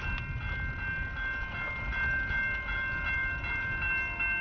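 Rail bike rolling along the track: a steady low rumble from the steel wheels on the rails, with several steady high ringing tones held above it.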